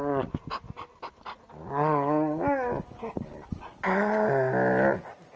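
An animal voice giving four long, warbling growl-like calls, each lasting about a second, with a few sharp clicks between the first two.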